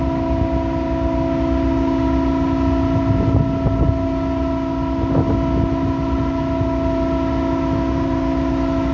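A ship's engines and machinery humming steadily on deck, several held tones over a low rumble, with wind buffeting the microphone a few times.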